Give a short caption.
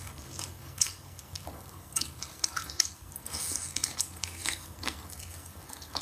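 Close-miked chewing and biting of braised pig's trotter: a steady stream of short, irregular wet smacks and clicks from the mouth.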